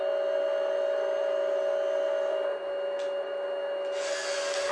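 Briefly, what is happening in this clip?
Heng Long RC M41 tank's TK 6.0 sound board playing a steady simulated engine idle through its small speaker.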